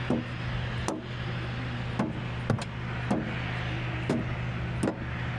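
Mallet blows on roller coaster car hardware: about eight sharp, separate knocks, spaced unevenly around a second apart, over a steady low hum.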